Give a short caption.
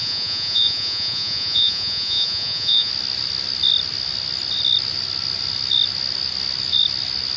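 Crickets chirping.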